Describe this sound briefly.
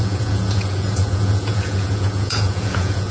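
Breaded potato balls deep-frying in hot oil in a pot: scattered crackles and pops over a steady low hum.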